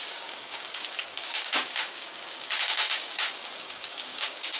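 Fresh curry leaves spluttering in hot oil: a sizzle full of sharp pops and crackles, thickest from about one and a half to three and a half seconds in.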